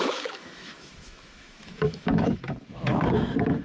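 Water splashing and knocks against the hull of a small fishing boat as a hooked fish is fought at the side. The sound comes in two loud bursts: one fades out just after the start, and the other runs from about two seconds in to nearly four.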